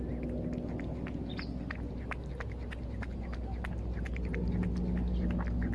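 A cat eating sprats in tomato sauce from an open tin: wet, irregular chewing and licking clicks, several a second. A low steady hum runs underneath.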